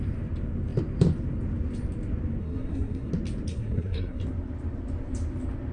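Two kittens eating wet food greedily from a bowl: quick wet smacking and chewing clicks close up, over a steady low hum. A short louder thump comes about half a second in.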